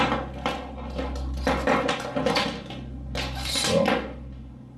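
Handling noise of oscilloscope probe leads: rustling and light clattering of the cables and their probe tips and connectors as they are picked up and moved, in several uneven bursts, the loudest near the start, just under two seconds in and near four seconds in.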